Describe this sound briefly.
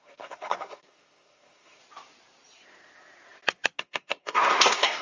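Hand leatherworking on a canvas-and-leather backpack.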